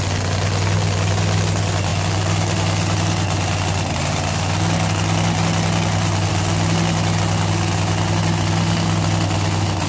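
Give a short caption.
Outlaw 10.5 drag car's engine idling steadily through open side-exit headers during a pit warm-up.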